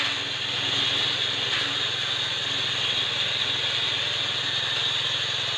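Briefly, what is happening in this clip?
Homemade walk-behind lawn mower's small petrol engine running steadily with its cutting blade spinning through long grass.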